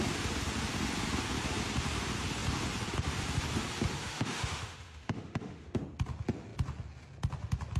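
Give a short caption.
Fireworks going off.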